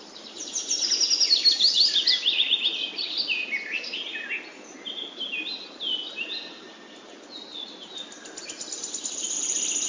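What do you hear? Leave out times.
Birds chirping and singing.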